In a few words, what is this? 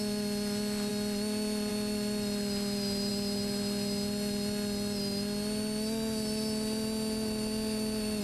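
quadcopter drone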